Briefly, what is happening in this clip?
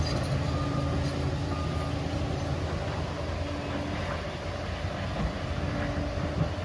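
Liebherr PR 746 crawler dozer's diesel engine running steadily under load.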